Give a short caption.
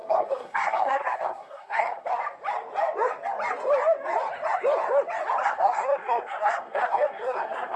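Many dogs barking at once in a continuous, overlapping chorus.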